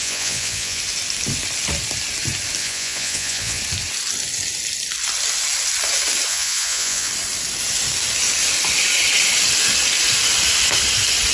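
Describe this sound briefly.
Wagyu sirloin steak sizzling on a hot ridged electric grill plate.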